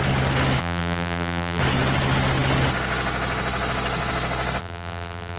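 Iseki rice combine harvester running under load, a loud steady engine-and-machinery drone with a fast low rattle. About two and a half seconds in it cuts to a quieter, steady machine drone.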